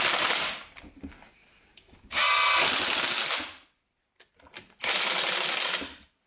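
A handheld power tool runs a bolt in with a socket in three bursts of a little over a second each. Each burst is a fast, even rattle.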